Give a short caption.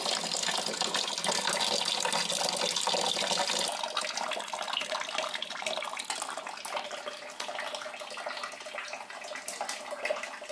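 Wort being poured in a stream into a fermenting bucket, splashing steadily into the liquid already there.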